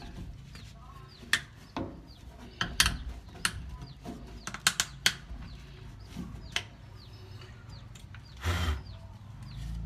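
Hard plastic clicks and knocks from PVC pipes and fittings being handled and pushed together, with a heavier thud about eight and a half seconds in. Birds chirp over and over in the background, and a low hum comes in near the end.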